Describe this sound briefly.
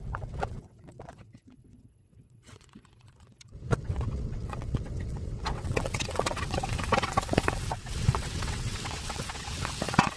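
Sliced radish and zucchini sizzling in a hot wok, with the wooden spatula clicking and scraping against the pan.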